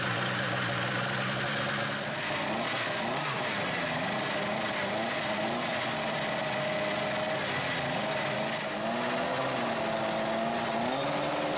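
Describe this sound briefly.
Vintage snowmobile's two-stroke engine running.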